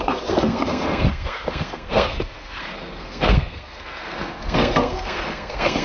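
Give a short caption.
Mountain bike rolling fast down a dry dirt trail: steady tyre noise over the dirt, broken by several sharp knocks as the bike hits bumps.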